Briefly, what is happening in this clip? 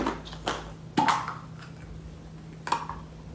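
A handful of faint, sharp clicks and taps of plastic Easter eggs being snapped open and set down on the floor.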